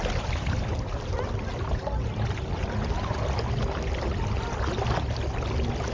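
Water splashing and rushing along the hull of a moving kayak, with a child's hand dragging through the water beside it and throwing up spray. A steady low rumble of wind on the microphone runs underneath.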